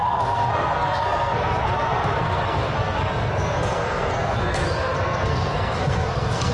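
Ball game in an echoing gym: sharp ball hits ring out a couple of times, with short high squeaks and players' voices over a steady room rumble.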